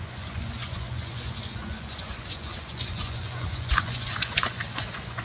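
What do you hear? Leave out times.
Horse trotting over grass on a lunge line, its hooves landing in soft, faint thuds.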